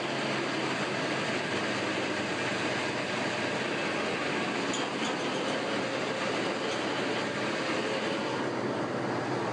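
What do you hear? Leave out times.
Tank driving along a dirt track, its engine and tracks running with a steady clattering drone, heard close up from on top of the hull.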